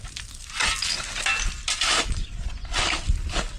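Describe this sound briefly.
Hand tools digging into stony ground: irregular strikes again and again, with stones clinking and grinding as they are loosened and shifted.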